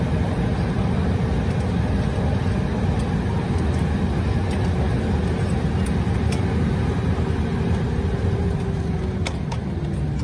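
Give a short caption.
Jet airliner's engines running at taxi power, a steady low rumble and hiss heard from inside the passenger cabin as the aircraft rolls slowly across the apron after landing.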